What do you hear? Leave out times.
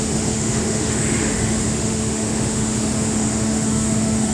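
A machine running steadily at an even pitch: the constant drone of a motor or engine.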